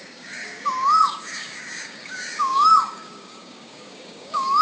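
Male Asian koel calling: a short call that dips, rises and falls, repeated three times about two seconds apart.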